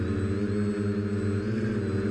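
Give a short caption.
Home-built Aeroquad quadcopter's four electric motors and propellers humming steadily in flight, heard through its onboard camera.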